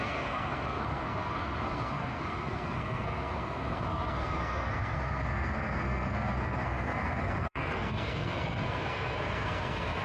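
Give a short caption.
Jet airliner engines.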